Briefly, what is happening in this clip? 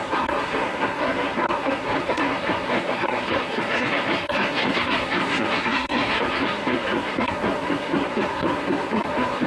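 Steam locomotive working hard, its exhaust beating in a quick, even rhythm with a steady hiss, growing gradually louder as it approaches.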